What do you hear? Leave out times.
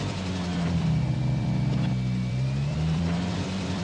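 Ford Fiesta rally car engine idling.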